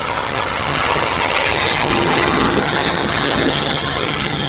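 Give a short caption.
A vehicle passing on a snowy road.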